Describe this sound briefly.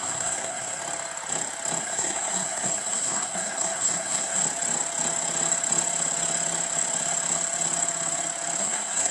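Milling machine running with an end mill taking a light skimming cut across the flange of a model traction engine's cylinder block casting: a steady motor whine with a rhythmic cutting chatter.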